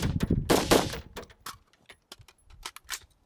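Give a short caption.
Gunshots fired in quick pairs.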